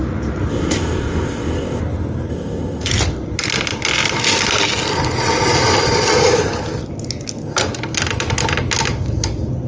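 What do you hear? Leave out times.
Kitchen handling noise: scattered light clicks, taps and scrapes at irregular times over a low steady hum.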